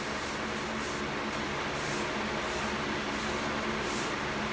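A cloth rag wiping wipe-on polyurethane onto a plywood block: a run of soft, hissy swishes, one with each stroke, over a faint steady hum.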